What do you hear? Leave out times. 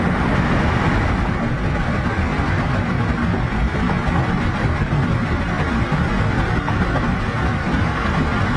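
Steady low rumble inside a car's cabin: engine and road noise of a car being driven.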